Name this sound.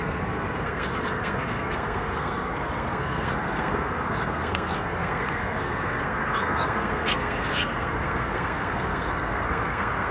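diesel locomotive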